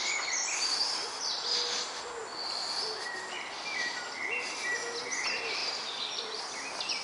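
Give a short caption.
Woodland songbirds singing and calling together: many overlapping high chirps, trills and whistled phrases from several birds at once.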